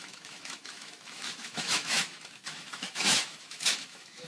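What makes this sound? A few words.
wrapping paper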